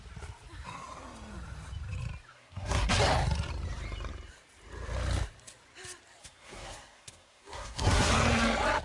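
Giant gorilla roaring in a film soundtrack: a long, deep roar about three seconds in and another about eight seconds in, with shorter growls between.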